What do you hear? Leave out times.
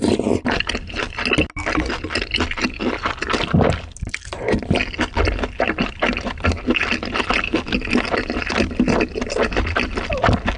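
Close-miked chewing and wet mouth sounds of eating soy-sauce egg rice: a dense run of small clicks and smacks.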